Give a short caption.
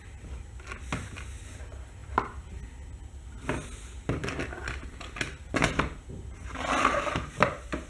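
Hard plastic clicks and clacks as a Hot Wheels Race Case is unlatched, opened and its plastic parts are lifted out and set down on a wooden table.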